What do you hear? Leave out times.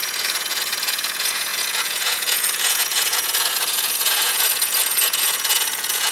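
Wilesco radio-controlled live-steam model traction engine running and driving on concrete: a fast, steady metallic clatter and hiss from its small steam engine, drive chain and metal wheels.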